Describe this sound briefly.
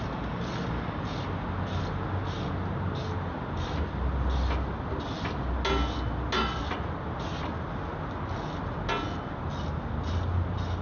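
Hand tools clinking against a lawn tractor's small engine while the spark plug is refitted.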